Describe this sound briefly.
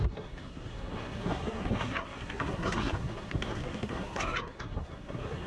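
Strong wind buffeting the microphone over the rush of sea water along a sailing catamaran's hulls under way in choppy seas: a loud, gusting noise with frequent short knocks.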